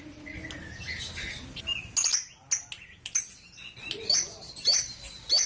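Birds chirping: after a soft opening, a string of short, sharp, high chirps, each dropping in pitch, about half a second to a second apart.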